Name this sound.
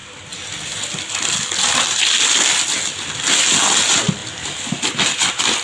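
plastic wrap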